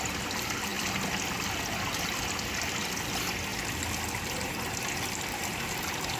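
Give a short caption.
Water trickling steadily into an aquaponics fish tank, with a couple of faint clicks.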